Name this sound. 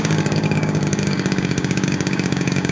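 model airplane engine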